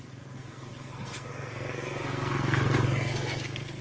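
A motor vehicle's engine passing close by: a steady low drone that grows louder to a peak about three seconds in and then starts to fade.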